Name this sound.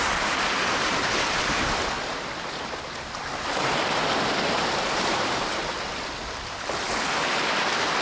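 waves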